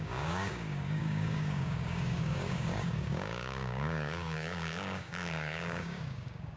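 Dirt bike engines revving, the throttle opened and closed again and again so the pitch rises and falls, as one bike rides slowly past close by.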